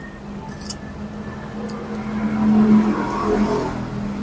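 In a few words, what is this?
spoon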